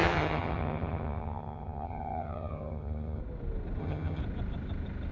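A 40 lb demolition charge (satchel charge) detonating: a sharp blast that dies away slowly into a long rolling rumble, with several thin falling whistles about two seconds in.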